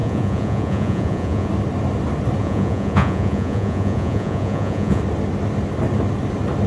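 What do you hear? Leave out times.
Hotpoint WMD960 Ultima washing machine in the wash phase of a Cottons 60° cycle: the motor turns the drum with a steady low hum while the small load tumbles in sudsy water. Sharp clicks from the tumbling load now and then.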